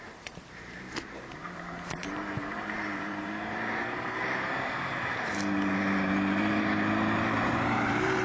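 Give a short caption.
Volvo 740 accelerating hard up a gravel road toward the microphone.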